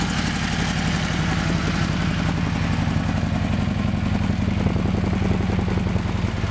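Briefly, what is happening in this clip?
2013 Harley-Davidson Road King's air-cooled V-twin, breathing through a Vance & Hines exhaust and a Screamin' Eagle air cleaner, catching just after it starts and settling into a steady, loud, lumpy idle.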